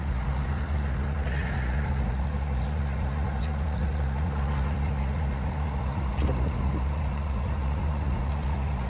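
Tractor engine idling steadily, a low even hum with no change in speed.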